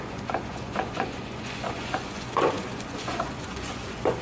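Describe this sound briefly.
Long stainless slotted spoon scraping and tapping against a frying pan as fried rice is scooped from one pan into another, over a light sizzle from the pans.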